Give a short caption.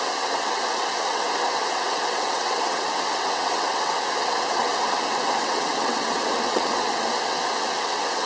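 Shallow creek water running over rocks: a steady rushing noise that does not change.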